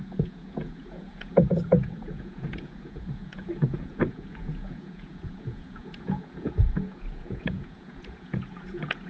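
Underwater sound picked up by a submerged camera: a low steady rumble of moving water with irregular knocks and clicks. The loudest knocks come about one and a half seconds in and again about six and a half seconds in.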